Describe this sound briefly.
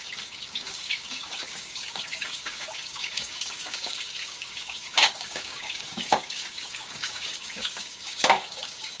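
Running water trickling steadily.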